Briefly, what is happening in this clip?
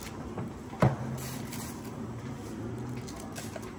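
Factory work noise.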